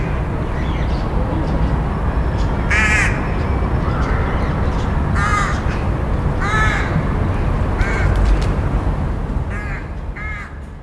Rue Raymond Bélinguier, Chambéry, France - Corbotière
Corbotière urbaine, nichage de corbeaux freux et perruches de balcon.
10 April 2019, 15:30